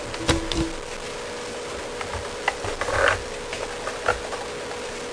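Hands handling a plastic Lego model up close: a few light clicks and knocks, with a brief rustle about two and a half seconds in, over a steady low hum.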